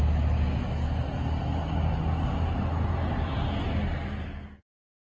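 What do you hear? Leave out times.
Outdoor road traffic noise.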